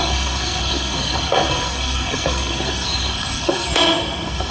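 A few sharp clicks and knocks, the loudest near the end, over a steady low hum.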